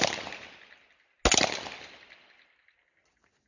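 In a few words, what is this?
pistol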